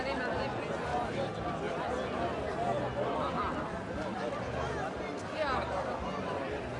Kvarner, Kastav, Bela Nedeja, Traditional Fair
Traditional three-day fair honouring new wine mentioned as early as in the Codex of Kastav dated from 1400. Provision of versatile fair merchandise is accompanied by cultural and entertainment programme
Kastav, Croatia